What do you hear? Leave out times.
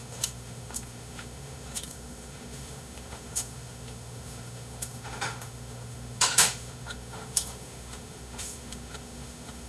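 A man eating with chopsticks: chewing and biting sounds with scattered light clicks of the chopsticks against the dishes.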